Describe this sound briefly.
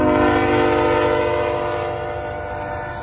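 CSX diesel locomotive air horn sounding a multi-note chord over the low rumble of a passing freight train.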